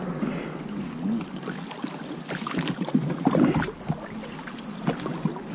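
Inflatable PVC boat being rowed down a small river: oars dipping and pulling through the water, with irregular splashes and small knocks over a steady water hiss.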